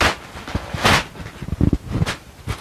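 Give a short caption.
Plastic packaging rustling and crinkling in several short crackles as wrapped clothes are handled and lifted out of a cardboard box.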